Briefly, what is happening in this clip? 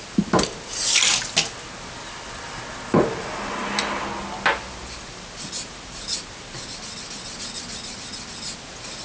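A kogatana (small Japanese knife) being honed on a wet natural Okahana aoto whetstone: faint, steady back-and-forth rubbing of steel on stone.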